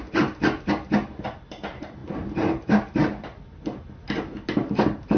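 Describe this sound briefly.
Wooden parts and loose steel bolts, nuts and washers handled on a workbench.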